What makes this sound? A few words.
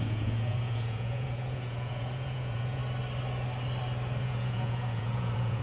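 vehicle engine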